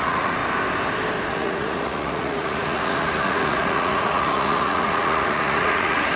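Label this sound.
jet engine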